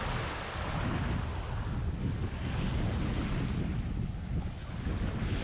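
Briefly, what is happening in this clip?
Small waves washing in and out at the edge of a sandy beach.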